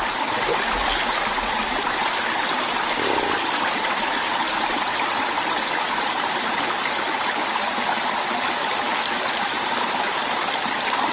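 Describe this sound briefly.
Small stream running steadily, an even rushing and trickling of water, with a few faint clicks.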